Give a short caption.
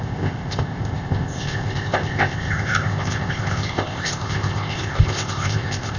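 Eggs frying in hot oil.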